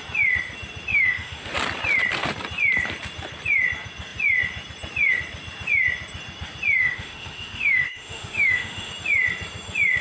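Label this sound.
animal call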